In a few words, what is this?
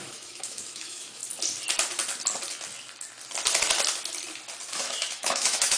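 water tap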